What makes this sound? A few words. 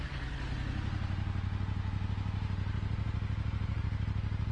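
motorcycle engine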